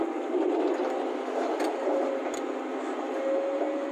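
Hyundai crawler excavator running as it digs into a pile of broken rock, with a steady whine that comes in about one and a half seconds in and a few sharp knocks of stone.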